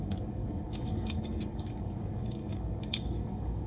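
Light metal clicks and taps from a lever-action hole-punch pliers as a 1.5 mm punch tip is fitted and seated in it, with one sharper click about three seconds in.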